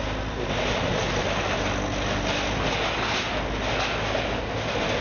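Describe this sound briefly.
An engine running steadily with a low hum, under a constant outdoor din.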